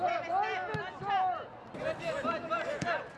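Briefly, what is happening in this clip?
Players on a soccer field shouting and calling to one another, their voices distant and overlapping, with a few sharp knocks.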